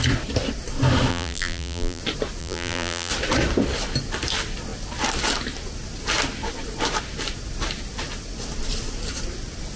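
Close-up eating of pishmanie, a flossy halva, picked with a fork: chewing and mouth sounds with scattered small clicks, and a longer crinkle of the plastic bag about three seconds in.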